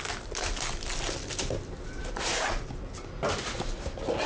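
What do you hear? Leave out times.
Hands tearing and crinkling plastic shrink wrap and card packaging, in irregular crackles and rips.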